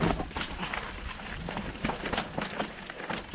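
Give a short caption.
Full-suspension mountain bike riding down a rocky dirt trail: a low wind rumble on the helmet-mounted microphone under the tyres rolling over dirt and rock.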